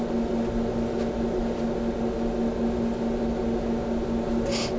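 Steady low electrical hum made of several held tones, with one low drone the strongest. A short soft hiss comes about four and a half seconds in.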